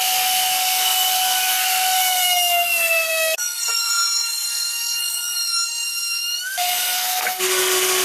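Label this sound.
power saw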